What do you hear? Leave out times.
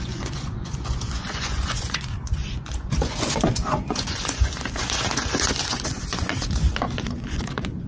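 Plastic packaging crinkling and rustling as items are handled and unpacked: a card, a small zip bag of mounting hardware and plastic-wrapped shelves.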